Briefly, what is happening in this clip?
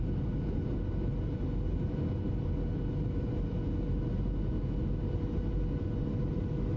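Jet airliner cabin noise in flight: a loud, steady low rush of engines and airflow, with a constant hum note running through it.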